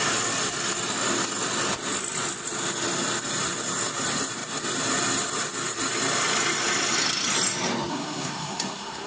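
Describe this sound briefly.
Speedway Motors benchtop drill press running steadily as its quarter-inch bit drills through a cast metal skull air cleaner housing.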